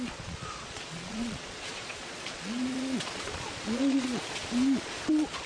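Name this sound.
man's voice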